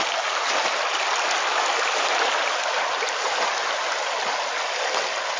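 Shallow mountain creek running over rocks: a steady rush of water. A single brief knock comes right near the start.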